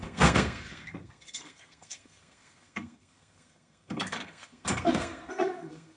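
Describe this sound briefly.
Handling noises from work on the pipework under a kitchen sink.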